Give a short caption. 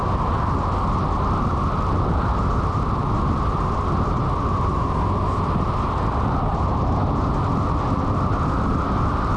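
Honda SH300 scooter riding at a steady road speed: an unbroken rush of wind on the microphone mixed with engine and tyre noise.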